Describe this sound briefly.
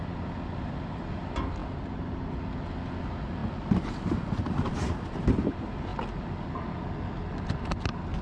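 Light clicks, taps and rustling of parts and packaging being handled over a steady background hum.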